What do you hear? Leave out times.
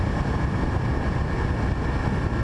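BMW R1200 GS flat-twin (boxer) engine running under way, heard from a camera mounted on the bike, over a steady rush of wind.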